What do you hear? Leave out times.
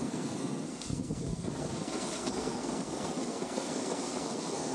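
Snowboard sliding and scraping over groomed snow, with wind rushing over the camera microphone. The noise is steady and loud, and eases off briefly a few times along the way.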